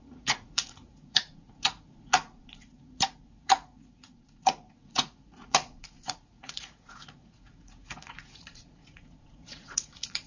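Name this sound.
slime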